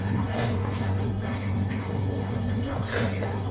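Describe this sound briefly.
Dog gnawing a hard chew treat: irregular clicks, knocks and scrapes of teeth on the chew and the chew against the floor.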